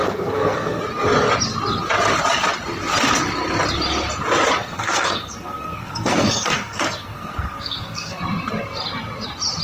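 Metal cooking pots and basins clanking and knocking as they are lifted off a cart and set down, the loudest clanks about six seconds in. Birds chirp faintly in the later part.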